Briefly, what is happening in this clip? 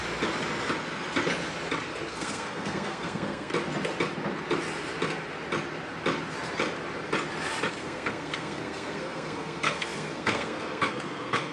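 Building-site hammering.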